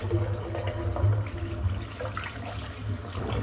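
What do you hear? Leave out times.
Water running and swirling in a bathroom sink as the soapy basin is changed for a fresh sinkful.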